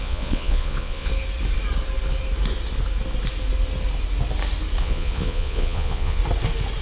vianden, adventurepark, indian forest
Walking in the forest. Following a strange sound that is effected by people that glide downhill though the trees attached on steel ropes. Finally meeting a group of three horse riders that pass by. A generator noise in the distance.
Vianden, Abenteuerpark, Indian Forest
Spaziergang im Wald. Einem sonderbaren Geräusch folgend, das von Menschen verursacht wird, die an Stahlseilen abwärts durch die Bäume gleiten. Schließlich eine Begegnung mit drei Reitern. Das Gräusch eines Genrators in der Ferne.
Vianden, parc d'aventure, forêt indienne
Marche en forêt. À la suite d’un son étrange fait par des gens qui glissent en descendant à travers les arbres attachés à des cordes métalliques. Enfin, rencontre avec un groupe de trois cavaliers qui passent. Le bruit d’un générateur dans le lointain
Project - Klangraum Our - topographic field recordings, sound objects and social ambiences
Vianden, Luxembourg